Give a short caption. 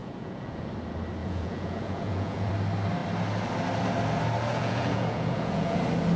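A motor vehicle passing.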